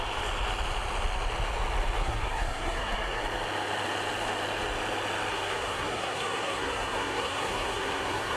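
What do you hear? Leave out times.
A John Deere tractor's diesel engine runs steadily under load as it pulls a disc harrow through dry soil.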